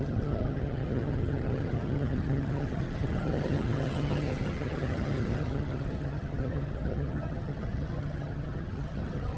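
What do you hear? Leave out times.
Steady city street traffic rumbling.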